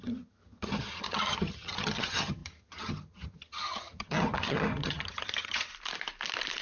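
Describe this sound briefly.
Brown paper bag being crinkled and torn open by hand, in a long stretch of rustling and crackling with a few knocks.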